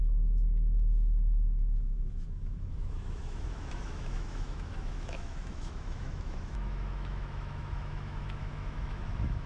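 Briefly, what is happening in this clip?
A campervan's engine running and its tyres on the road as it drives along, heard from inside the cab.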